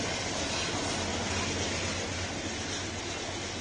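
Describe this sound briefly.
Freight train of covered hopper wagons rolling past at close range: a steady rumble and clatter of steel wheels on the rails, easing slightly in loudness.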